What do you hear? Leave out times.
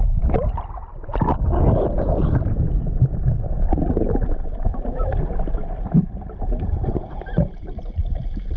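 Muffled underwater sound of water moving and gurgling as a spearfisher swims, with a few knocks.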